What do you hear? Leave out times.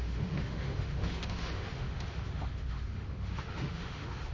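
Steady low rumble, with scattered light knocks and scrapes as the camera brushes against sticks and plastic.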